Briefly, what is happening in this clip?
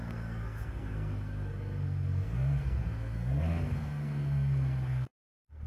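Freshly rebuilt Ford Ka 1.6 Rocam four-cylinder engine idling steadily, heard from inside the cabin.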